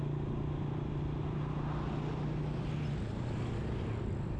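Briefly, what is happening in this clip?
Motorcycle engine running steadily under way, with road and wind noise.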